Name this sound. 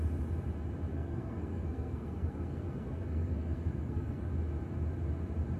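flight simulator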